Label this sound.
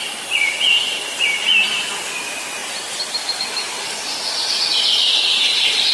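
bird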